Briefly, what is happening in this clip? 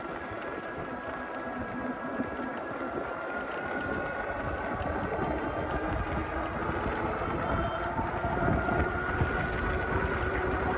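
Electric fat bike riding on a gravel road: a steady whine from the bike's drive that climbs slowly in pitch as it gathers speed, over the rumble and crunch of the fat tyres on gravel and wind buffeting the microphone.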